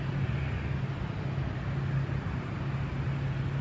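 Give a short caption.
Turboprop aircraft engines and propellers droning steadily.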